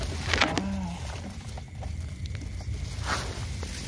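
Dry grass stalks and leaf litter rustling as a hand parts them, in a few short bursts over a steady low rumble.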